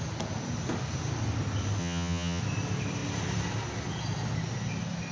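A steady low engine hum, like a vehicle engine idling, with a couple of light clicks about half a second and half a second in.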